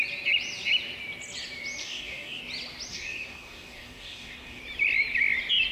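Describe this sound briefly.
Songbirds singing.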